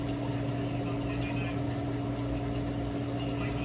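Steady low hum with a faint trickle of water underneath.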